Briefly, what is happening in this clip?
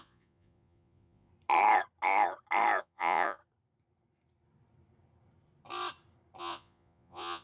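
Large black corvid calling over and over at close range.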